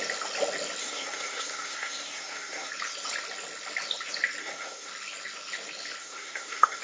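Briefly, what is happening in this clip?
Air bubbling steadily through etching solution in a glass jar, fed through a tube, with a few small sharp clicks.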